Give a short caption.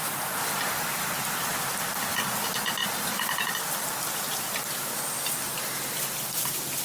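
Ducks feeding from plates of tomatoes and spaghetti, their bills dabbling and slurping through the wet food with rapid clicking and tapping against the plates.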